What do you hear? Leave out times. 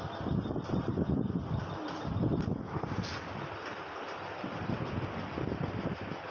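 Hydraulic power pack of a compression testing machine running steadily, its electric motor and pump loading a paver block while the load climbs.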